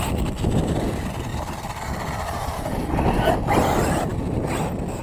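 Wind buffeting a body-worn action camera's microphone, with crunching steps on loose gravel and dirt. About three and a half seconds in, a louder scrape as a hand takes hold of the radio-controlled truck.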